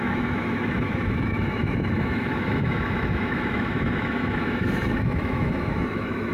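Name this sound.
machine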